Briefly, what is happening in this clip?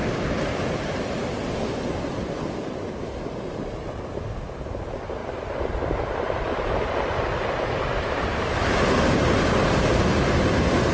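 Ocean waves breaking and washing in.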